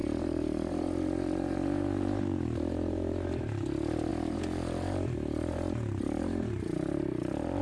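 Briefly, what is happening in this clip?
Apollo RFZ 125cc pit bike's single-cylinder four-stroke engine running under load, revs rising and falling as the throttle is worked.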